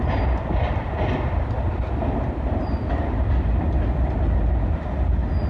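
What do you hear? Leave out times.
BNSF freight train with GE diesel locomotives passing on a steel truss bridge: a steady low engine rumble under the noise of the moving train.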